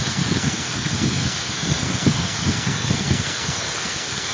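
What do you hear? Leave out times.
Falling Foss waterfall: a steady, even rush of falling water.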